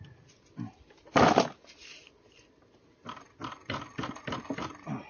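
Wrench working a bolt on a Yamaha Mio Sporty scooter engine. There is one loud metal knock about one and a half seconds in, then a quick run of short clinks and scrapes as the bolt is snugged down.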